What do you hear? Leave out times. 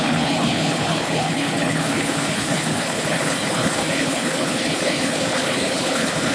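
John Deere S670 combine harvesters working through standing wheat: a steady diesel engine drone with several steady humming tones from the machines over a rushing noise of threshing and cutting.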